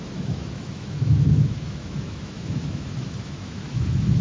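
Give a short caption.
Thunder rumbling over steady rain.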